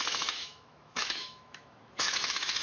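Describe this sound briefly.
Pneumatic impact wrench hammering on the top cap bolts of a jackshaft bearing housing in rapid rattling blows.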